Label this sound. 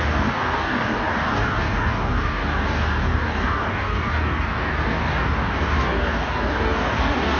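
traffic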